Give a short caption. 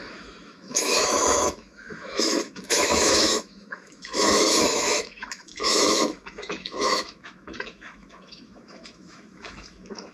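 People slurping instant ramen noodles.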